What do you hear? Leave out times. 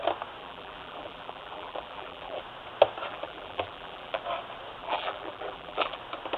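Irregular small clicks and taps of a small screwdriver working the screws on a laptop's plastic bottom cover.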